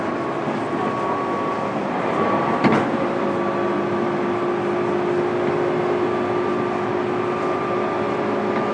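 Inside a JR East 205 series electric train's motor car (MoHa 205-608, MT61 traction motors), a steady hum with held tones over rail running noise. There is a single knock about two and a half seconds in.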